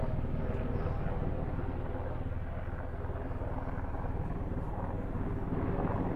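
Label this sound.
aircraft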